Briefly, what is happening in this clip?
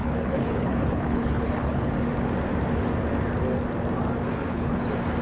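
Steady hum and rushing noise of a large ship's machinery aboard the QE2, with one constant low tone running under it.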